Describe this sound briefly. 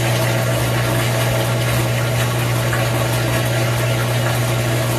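Whirlpool WTW4816 top-load washer draining: the drain pump hums steadily as the wash water is pumped out of the tub.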